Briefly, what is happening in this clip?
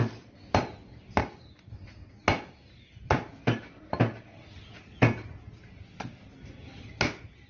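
Butcher's cleaver chopping goat meat on a round wooden chopping block.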